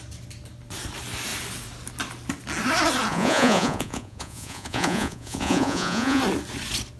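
Zipper on a soft insulated cooler bag being pulled open around the lid in two long pulls, about two and a half and five and a half seconds in, with the bag's fabric rustling around them.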